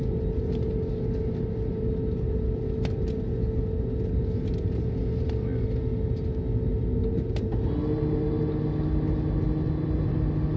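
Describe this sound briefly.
Cabin noise of an Airbus A321neo rolling out on the runway after landing: a steady rumble with a steady hum.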